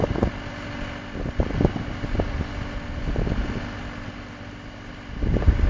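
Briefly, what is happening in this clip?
Hybrid sonic/rotary drilling rig's engine running steadily, with irregular gusts of wind buffeting the microphone.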